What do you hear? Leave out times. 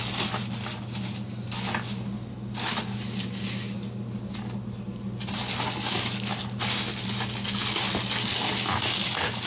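White tissue paper crinkling and rustling as a ribbon-tied package is unwrapped by hand.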